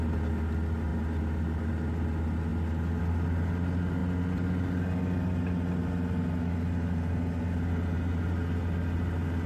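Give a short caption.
Thiokol 1404 Imp snowcat's engine running steadily as the machine drives along, a loud low drone that barely changes in pitch.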